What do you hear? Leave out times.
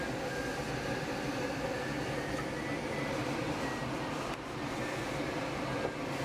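Steady cockpit noise of a small aircraft in flight: a constant drone with a thin high tone that slowly wavers up and down.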